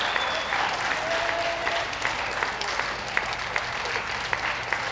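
Audience applauding while the dogs are gaited round the ring. About halfway through, sharper single claps close by stand out, roughly two or three a second.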